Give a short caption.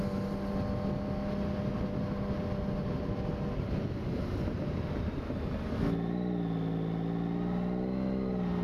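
Yamaha MT-09's inline three-cylinder engine running through a replica Akrapovic aftermarket exhaust while the bike is ridden at a steady cruise.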